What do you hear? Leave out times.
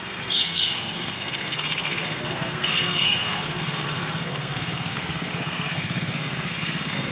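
A motor vehicle's engine running steadily.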